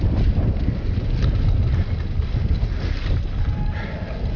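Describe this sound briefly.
Wind rumbling on the microphone of a cyclocross bike ridden over a muddy course.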